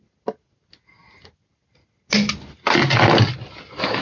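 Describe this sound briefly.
Hands handling parts at a workbench: scattered knocks and clicks.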